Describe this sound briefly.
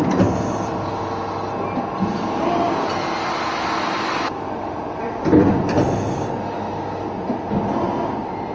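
Upstroke press brake running: a steady hum of several held tones.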